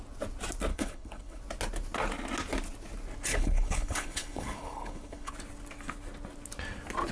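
Cardboard retail box being unboxed by hand: a seal slit, the lid lifted and paper and cardboard inserts rustling, with scattered clicks and a thump about three and a half seconds in.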